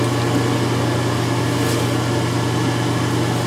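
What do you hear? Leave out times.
Gillette ProGlide Power razor's battery vibration motor humming steadily.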